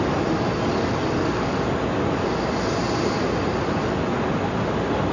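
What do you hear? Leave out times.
Mobile crane's engine running under load while hoisting a steel truss.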